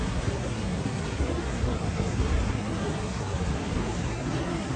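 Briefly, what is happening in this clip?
Steady roar of a glacial mountain torrent.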